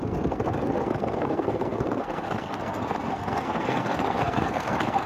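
Steady rushing noise of a car driving through a road tunnel: tyre, engine and air noise together, with a steady mid-pitched hum joining about halfway through.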